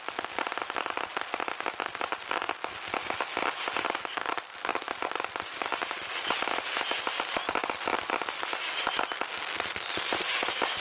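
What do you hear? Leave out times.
Many consumer (Class C, 1.4G) fireworks firing together in a dense, continuous barrage of rapid pops, thumps and crackles. It starts abruptly and keeps up without a pause.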